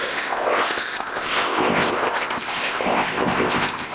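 Water splashing and swirling irregularly as a large hooked trout thrashes at the surface of a fast-flowing river, over the rush of the current.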